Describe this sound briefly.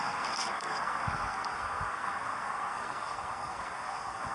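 A person chewing a bite of hamburger, with a few faint soft thuds over a steady background hiss.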